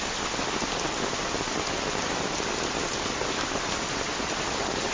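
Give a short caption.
Heavy rain falling steadily on pavement and roofs.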